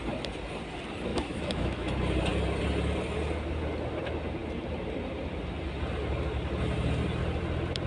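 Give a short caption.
Engine and road noise inside a moving vehicle's cab, a steady low rumble while creeping in traffic.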